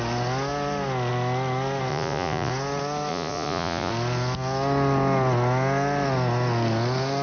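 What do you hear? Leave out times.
Hitachi gas string trimmer's two-stroke engine running at high speed while cutting grass, its pitch rising and falling as the throttle is worked.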